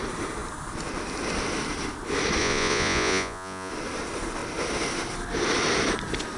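Wind gusting over the microphone in two long rushes, at about two and five and a half seconds in. Under it is the faint, slowly gliding whine of a small electric RC plane motor flying high overhead.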